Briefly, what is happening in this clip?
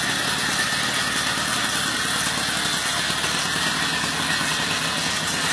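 50cc two-stroke engine on a motorized bicycle idling steadily, running properly.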